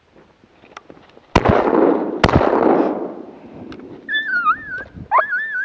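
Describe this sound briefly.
Shotgun shots.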